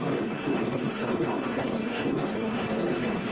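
Steady outdoor stadium ambience: a low murmur of spectators with a constant high-pitched hiss over it, and no single sound standing out.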